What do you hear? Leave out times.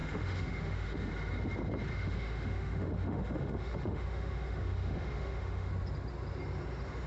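Bus engine and road noise heard from on board, a steady low drone with tyre and wind rush.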